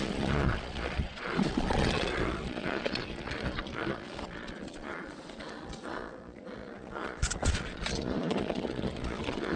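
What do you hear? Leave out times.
Downhill mountain bike riding over a rough dirt trail: wind noise on the microphone and tyres on loose dirt, with the bike's chain and frame rattling and knocking over bumps.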